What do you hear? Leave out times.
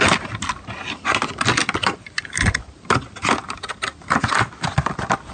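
Irregular clicks, taps and rustles of a phone being handled and brushed against fabric close to its microphone.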